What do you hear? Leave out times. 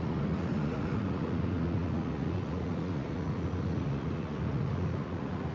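Busy city road traffic.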